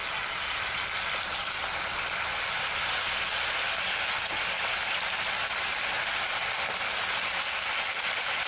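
Samosas deep-frying in hot oil in a steel pan: a steady sizzle with small scattered pops and crackles. The sizzle grows slightly louder as more samosas go into the oil.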